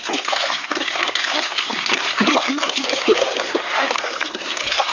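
A hooked brown trout splashing and thrashing at the surface of the stream as it is drawn in to the net: a quick, irregular run of small splashes and gurgling plops.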